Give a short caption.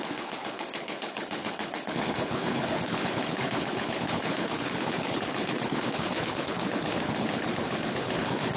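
Continuous automatic machine-gun fire: a dense, unbroken rattle of rapid shots.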